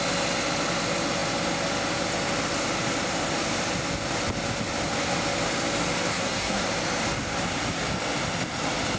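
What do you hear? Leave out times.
Truck-mounted sprayer running while the truck stands still: a steady, loud mechanical noise with a thin whine that fades in and out several times.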